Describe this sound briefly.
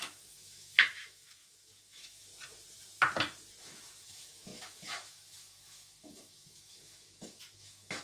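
Knife chopping tomatoes on a plastic cutting board.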